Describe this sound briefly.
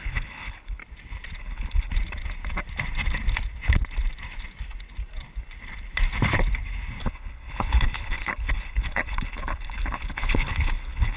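Wind and motion rumble on a body-worn camera during a parkour run, broken by irregular knocks and scuffs of footfalls and hand contacts on concrete and a metal picnic table as the runner vaults over them.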